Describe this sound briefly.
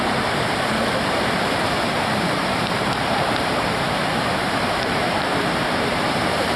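Steady rush of water from a FlowRider sheet-wave surf machine, its pumps driving a thin, fast sheet of water up the padded slope.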